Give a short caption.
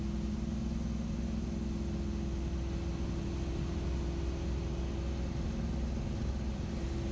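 1967 Chevrolet Camaro's engine and exhaust droning steadily inside the cabin at highway cruise, with road and tyre noise.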